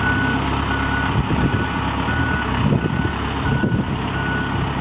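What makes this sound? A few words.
telehandler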